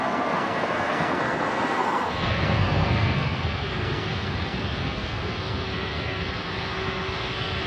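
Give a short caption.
Jet engines of an easyJet Airbus A319 at takeoff power, a dense rushing roar as the airliner climbs away.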